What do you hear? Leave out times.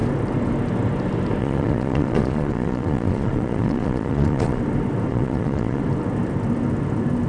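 Steady road and engine noise of a car driving, heard from inside the cabin, with a low hum under tyre rumble.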